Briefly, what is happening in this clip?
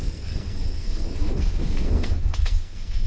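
Mountain bike clattering and rattling over a rough, wet forest trail, with wind rumbling on the camera microphone.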